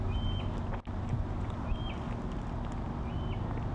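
A bird repeating a short, high, flat whistle four times, about every second and a half, over a steady low outdoor rumble.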